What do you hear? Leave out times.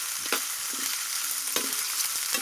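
Grasshoppers deep-frying in hot oil in a metal wok, a steady sizzle, while a metal ladle stirs them and knocks against the wok again and again, each knock ringing briefly.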